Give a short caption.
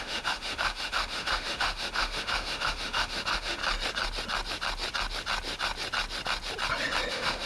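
Fire plough friction fire: a shaped stick of dead spruce rubbed rapidly back and forth along a groove in a flat spruce board, making a steady, rhythmic wooden rasping scrape stroke after stroke.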